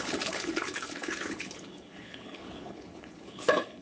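Cooked lentils and tamarind water poured into a large steel pot of simmering thalcha, splashing and gurgling for about two seconds. A single sharp metallic clank comes near the end.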